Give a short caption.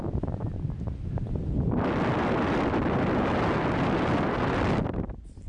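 Wind buffeting the camera microphone.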